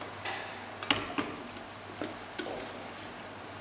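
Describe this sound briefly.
Wooden spatula stirring vegetables in a stainless steel saucepan: quiet, irregular scrapes and knocks of the spatula against the pot.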